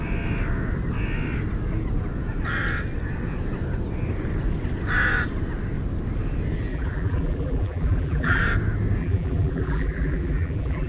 Budle Cottages, Bamburgh, UK - inlet soundscape ...
inlet soundscape ... small patch of sand visited by various flocks before they disperse along the coast ... bird calls from ... jackdaw ... crow ... rook ... black-headed gull ... common gull ... curlew ... dunlin ... oystercatcher ... wren ... parabolic ... background noise ...